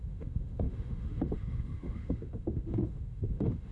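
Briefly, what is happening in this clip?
Wind rumbling on the microphone and water slapping against a fishing kayak's hull.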